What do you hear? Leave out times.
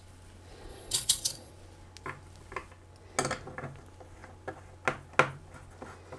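Scattered light clicks and taps of small metal screws and nuts against a 3D-printed plastic part as M3 nuts are pressed into its slots by hand.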